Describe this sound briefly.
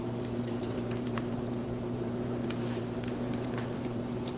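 African grey parrot eating oatmeal from a metal spoon: faint, scattered small clicks and ticks of beak and spoon, over a steady low electrical hum.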